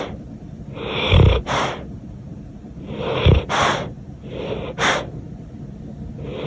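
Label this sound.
dog breathing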